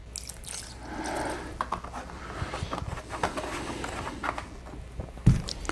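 Rubbing alcohol poured from a plastic jug into a plastic bowl of coiled bass strings, a faint trickle, followed by a few small clicks. A dull knock comes near the end.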